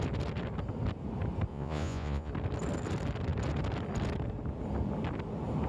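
Wind buffeting the microphone over the steady low rumble of a moving train, with scattered clicks.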